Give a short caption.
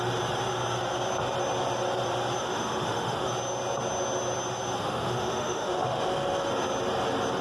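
Dyson upright vacuum cleaner running over carpet.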